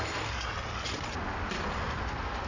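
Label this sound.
bicycle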